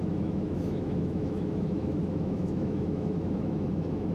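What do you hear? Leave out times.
Jet airliner cabin noise in cruise flight: a steady, low drone of engines and airflow with a faint constant hum, heard from a window seat.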